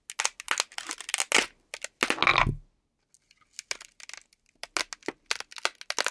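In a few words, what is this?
velcro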